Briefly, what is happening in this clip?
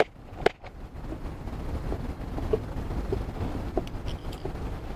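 Small scattered clicks and taps of metal forceps and handling while a hook is worked out of a caught fish.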